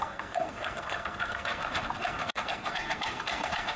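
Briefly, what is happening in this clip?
A wooden spatula knocking and scraping thick date-and-tamarind paste out of a steel blender jar, several separate knocks.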